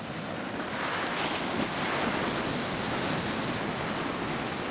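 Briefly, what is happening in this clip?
Ocean surf.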